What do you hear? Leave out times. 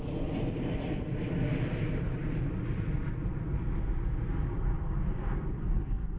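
Boeing 737-8 MAX's CFM LEAP-1B turbofan engines running as the jet rolls along the runway.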